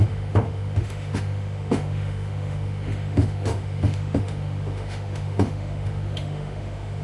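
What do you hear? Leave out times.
Hand trowel tamping coconut-coir substrate in a styrofoam tray.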